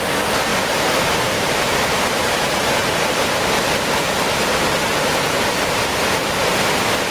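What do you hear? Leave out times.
Floodwater pouring through a dam's open tainter-gate spillways into the river below: a steady, unbroken rushing roar of white water.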